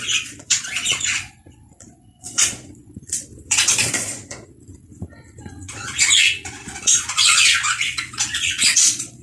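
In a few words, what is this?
budgerigar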